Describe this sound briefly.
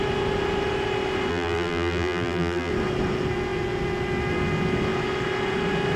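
Eachine Tyro 129 FPV racing quadcopter in flight, its brushless motors and propellers heard from the onboard camera as a steady hum and whine over rushing air noise.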